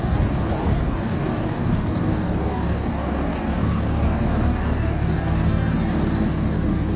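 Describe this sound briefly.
Telehandler's diesel engine running steadily, an even low drone.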